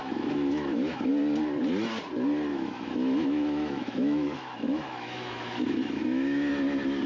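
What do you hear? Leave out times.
2024 Husqvarna TE300's two-stroke single-cylinder engine revving up and down continually as the dirt bike is ridden.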